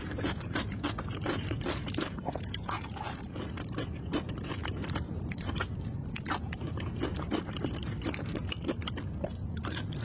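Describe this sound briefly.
Close-miked chewing of spicy noodles: a steady run of wet smacking and clicking mouth sounds.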